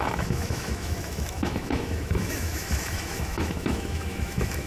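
Aerial firework shells bursting: about five sharp bangs, mostly in pairs, from about one and a half seconds in, over a continuous low rumble.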